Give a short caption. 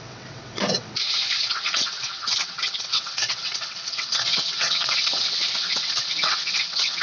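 Egg frying in hot oil in a wok.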